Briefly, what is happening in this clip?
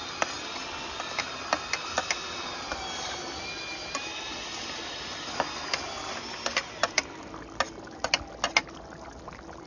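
Chef's knife scraping and tapping across a plastic cutting board as chopped bell peppers are pushed off into a simmering cauldron.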